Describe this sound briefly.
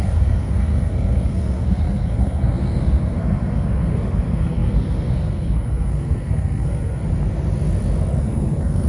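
Jet engine roar of an Airbus A319-115's CFM56 turbofans at takeoff thrust: a deep, steady rumble as the airliner lifts off and climbs away.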